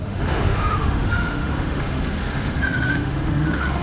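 Cars driving fast, their engines running loud, with several short tyre squeals; the sound comes in suddenly about half a second in.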